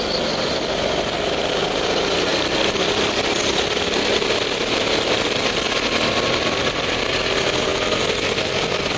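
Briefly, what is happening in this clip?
Go-kart engine running hard from the driver's seat, its pitch rising and falling with the throttle through the corners.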